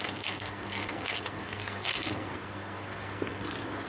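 Hands squeezing and pressing a wet eggplant, egg, breadcrumb and mozzarella mixture into a patty, in a few short soft squeezes, the loudest about a second and two seconds in, and a last one near the end.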